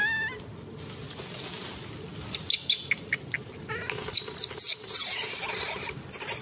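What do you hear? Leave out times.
Newborn macaque crying in clusters of short, high squeals and shrieks.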